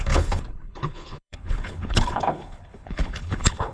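A series of knocks and clatters from a lorry cab door and fittings, over the low rumble of the truck's idling engine, broken by a sudden cut to silence about one and a half seconds in. After it, scattered knocks and rattles of gloved hands working a curtain-side trailer's strap.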